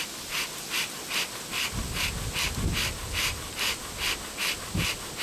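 Dadant bee smoker's bellows pumped in a steady rhythm, about two and a half puffs a second, each puff a short hiss of air driving smoke out of the nozzle as the beekeeper works it up to a good smoke.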